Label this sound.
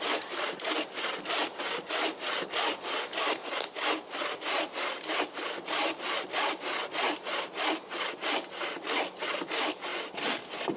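bow saw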